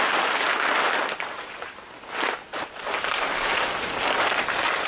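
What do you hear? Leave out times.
Greenhouse plastic sheeting crackling and rustling in uneven bursts as it is handled and spread over a raised bed.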